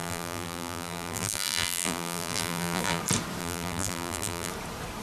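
Small plastic Lego pieces clicking and rattling as they are handled and pressed together, with a short burst of rattling clicks about one and a half seconds in and a few single clicks after.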